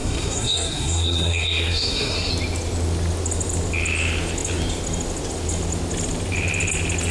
Soundscapes > Nature
Pender island birds in a forest near a dam and lake
Birds recorded in Pender island next to a lake